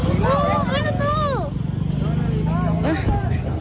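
A motor vehicle's engine running steadily as a low rumble, easing off about three seconds in, with high-pitched voices talking over it twice.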